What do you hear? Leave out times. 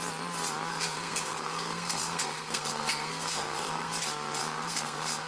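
Backpack brush cutter engine running steadily at working speed while the cutting head mows weeds, with frequent sharp ticks throughout.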